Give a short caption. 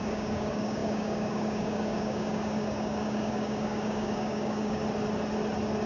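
Monarch VLN-14 CNC vertical turning center running: a steady mechanical hum with a constant tone.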